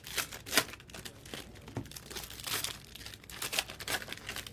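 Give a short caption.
Baseball card packs being torn open and their wrappers crinkled, in repeated bursts of crinkling and ripping.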